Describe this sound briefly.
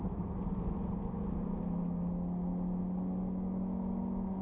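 Porsche 911 (991) Carrera GTS's naturally aspirated 3.8-litre flat-six heard from inside the cabin at speed on a racetrack, over tyre and road noise.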